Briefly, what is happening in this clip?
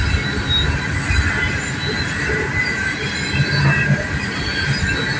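Freight train of open-top hopper cars rolling past at close range: a steady rumble of steel wheels on the rails, with thin high-pitched squealing from the wheels running through it.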